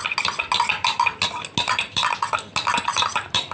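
A metal spoon clinking and scraping in a stainless steel bowl in quick, irregular taps as a toddler scoops up his food.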